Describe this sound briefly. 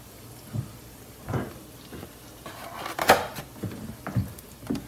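Eggs sizzling in a nonstick frying pan: a faint steady hiss with scattered light knocks and clicks.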